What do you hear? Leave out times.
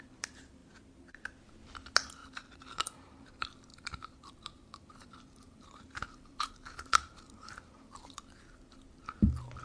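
Close-miked chewing and biting: crisp crunches and wet mouth clicks, again and again, as a shoe-shaped treat is eaten right at the microphone.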